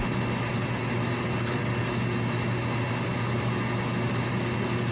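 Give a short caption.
Steady mechanical hum of a running kitchen appliance.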